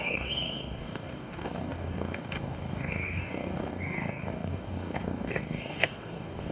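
Domestic cat purring steadily close to the microphone, with a few short high chirps and scattered clicks, the sharpest a little past five and a half seconds in.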